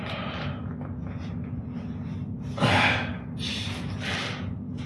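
A man's heavy breathing: a sharp breath about three seconds in, then a few shorter breaths, over a low steady hum.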